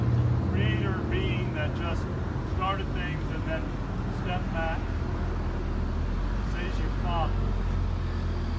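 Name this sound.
car engine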